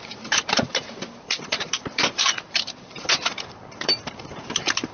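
Small metal parts clicking and clinking as they are handled around a Harley-Davidson V-twin's pushrod tubes. There are many sharp ticks at irregular intervals.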